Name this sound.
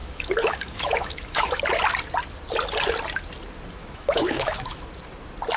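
water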